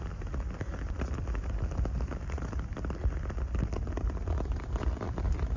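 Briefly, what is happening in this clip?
Steady patter of rain, many small drop ticks over an even hiss, with a few sharper knocks.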